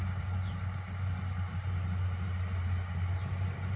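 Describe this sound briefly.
Yanmar rice combine harvester with a four-cylinder 4TNV98 diesel engine, running at a steady working speed as it cuts rice: an even, low drone with no change in pitch.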